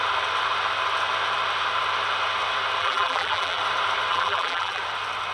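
Sound decoder of a Brawa H0 V100 (BR 213) model diesel locomotive playing its cooling-fan sound through the model's small loudspeaker: a steady mechanical whirring hiss that drops a little about four and a half seconds in.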